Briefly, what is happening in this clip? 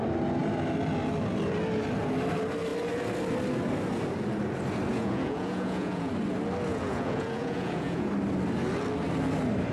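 A field of non-wing sprint cars racing on a dirt oval. Several engines run at once, and their notes keep rising and falling over one another.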